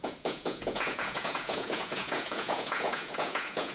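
People applauding, a dense patter of hand claps that starts about a quarter second in and stops just before the end.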